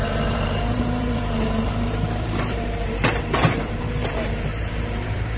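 Hydraulic excavator's diesel engine running steadily, with two sharp knocks close together a little past halfway.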